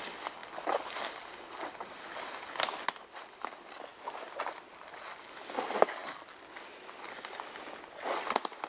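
Footsteps crunching through dry leaf litter and brushing through forest undergrowth: uneven steps with a cluster of louder crunches near the end.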